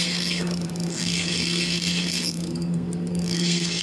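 Electric trolling motor humming steadily, holding the bass boat in place, with a light hiss over it. A quick run of clicks comes near the end as the rod is swept up in a hook set.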